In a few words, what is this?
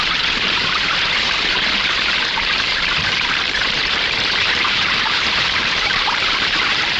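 shower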